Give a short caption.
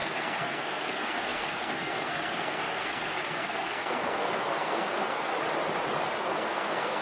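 Steady rushing of flowing water, a stream or small waterfall, running without a break.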